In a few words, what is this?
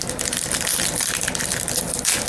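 card pack wrapper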